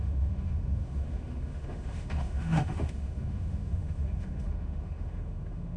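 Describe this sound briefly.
Engine and road rumble heard from inside a vehicle's cabin as it drives slowly through a parking lot.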